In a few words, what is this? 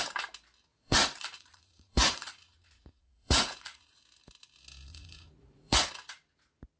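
BB pistol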